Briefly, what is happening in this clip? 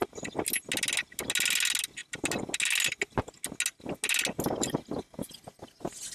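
Metal tools and parts clinking and knocking as they are handled and set down, in irregular short clatters with some scraping between them.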